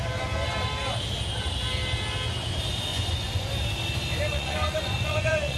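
Busy city street traffic: engines running with a steady low rumble, vehicle horns honking, and people's voices in the crowd.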